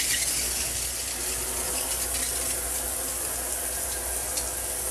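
Water running from a handheld bathtub sprayer, a steady hiss that starts abruptly.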